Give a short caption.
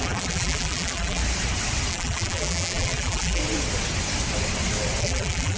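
Steady background hiss and low rumble, with faint distant voices talking now and then.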